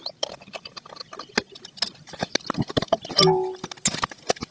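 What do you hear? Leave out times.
Scattered small clicks and taps as the cable guide is taken off a submersible pump.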